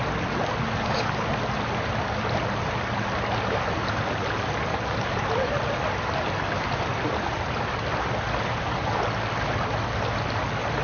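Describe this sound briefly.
Shallow stream running over rocks in a riffle: a steady rushing, babbling flow of water.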